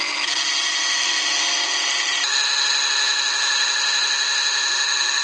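Hand-held turning tool cutting into a spinning segmented walnut-and-skateboard blank on a wood lathe: a loud, steady, high cutting tone that shifts in pitch about half a second in and again about two and a half seconds in.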